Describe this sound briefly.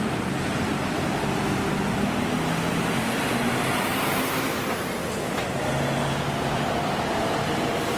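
Heavy fire engines driving past with their diesel engines running, over steady road traffic noise.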